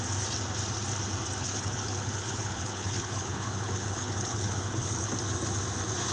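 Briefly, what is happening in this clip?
Onion, pepper and tomato sauce simmering and hissing in a pan, over a steady low hum, with a few light clicks.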